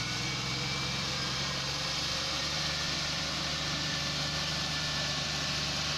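Farm tractor's diesel engine running steadily under heavy load, pulling an overloaded trailer of straw.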